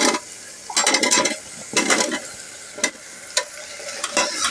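Metal spoon scraping fried baby jackfruit pieces out of a steel bowl into the masala in a pressure cooker, then a steel ladle stirring them, in short scrapes about once a second.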